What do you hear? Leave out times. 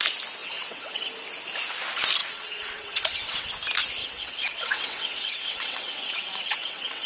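Outdoor insect chirring with a few sharp clicks.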